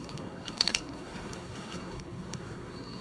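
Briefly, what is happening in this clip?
Small plastic toy pieces clicking and tapping as fingers handle and fit them together: a few light clicks.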